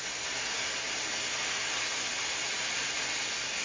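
Commercial 75 PSI steam cleaner jetting steam from its hand-held steam gun nozzle: a steady hiss showing the volume of steam the machine delivers.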